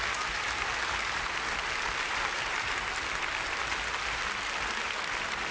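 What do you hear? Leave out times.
Large concert audience applauding steadily.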